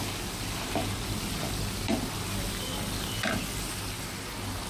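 Chopped banana flower frying in oil in a kadai with a faint, steady sizzle, while a wooden spatula stirs it, knocking against the pan three times about a second apart.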